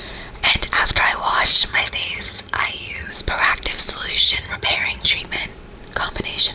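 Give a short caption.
A woman whispering, in short phrases with brief pauses between them.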